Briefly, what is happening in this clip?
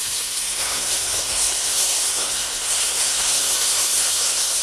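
Onion and garlic pastes sizzling steadily in hot oil in a karahi (wok), stirred with a metal spatula.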